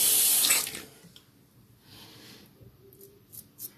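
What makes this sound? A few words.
water tap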